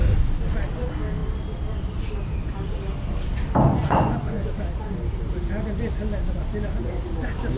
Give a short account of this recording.
Berlin Buch, Am Sandhaus, edge of the road, night ambience, men talking on a balcony, someone dumps waste, crickets, it's warm and humid, (Sony PCM D50, Primo EM172)